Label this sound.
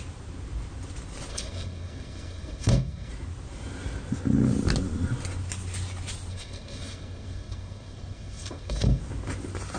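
card pack wrapper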